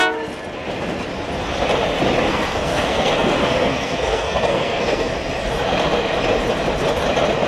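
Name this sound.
train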